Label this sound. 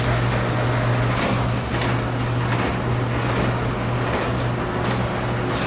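dough handling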